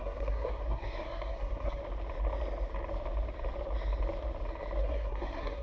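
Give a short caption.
Mountain bike riding up a steep concrete track, heard through a handlebar-mounted GoPro: a steady low rumble of the tyre rolling and the bike shaking the camera, with a faint hum and a few light clicks.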